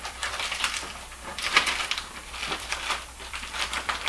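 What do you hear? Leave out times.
Nylon pack fabric rustling and straps being tugged as a stuffed pack is closed up: a run of short, irregular swishes and scrapes. A low steady hum sits underneath.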